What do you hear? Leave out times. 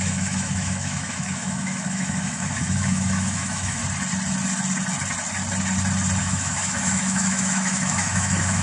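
A large engine running steadily at constant speed.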